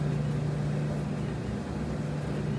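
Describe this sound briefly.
Steady low hum and noise of laundromat machines running, the hum dropping out briefly a few times and coming back.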